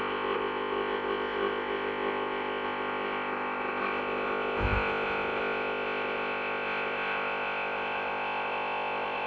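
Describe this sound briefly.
Vidia BL-001 vacuum blender's built-in vacuum pump running with a steady hum, drawing the air out of the sealed jar.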